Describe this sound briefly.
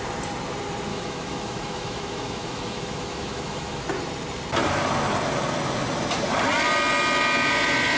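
1956 Warner & Swasey 3A saddle-type turret lathe running with a steady mechanical drone.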